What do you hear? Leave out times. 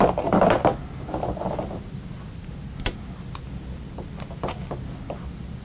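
Light clicks, taps and scrapes of pliers and small hose clamps being worked off a corrugated plastic dishwasher fill hose and set down on a hard tiled surface, in short bursts with pauses between.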